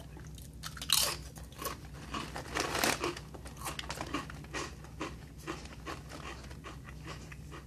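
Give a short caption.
A person biting into and chewing ridged oven-baked potato crisps.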